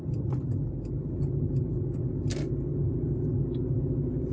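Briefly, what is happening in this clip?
Car driving along a road, heard from inside the cabin: a steady engine and road rumble.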